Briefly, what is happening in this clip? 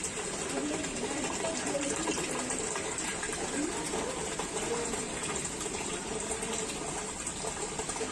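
Steady bubbling and gushing of water in an aquarium tank, from its air bubbler and filter pump.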